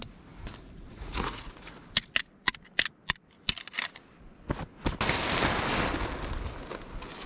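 Yellow plastic tent pegs clacking together as they are pulled from the sand and gathered in the hand, a series of sharp clicks, then nylon tent fabric rustling steadily as it is pulled about, starting a little past halfway.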